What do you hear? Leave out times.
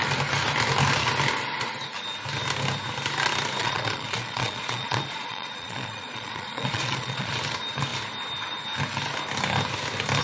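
Electric hand mixer running steadily, its beaters working through a thick butter, sugar and egg dough as cornstarch is mixed in.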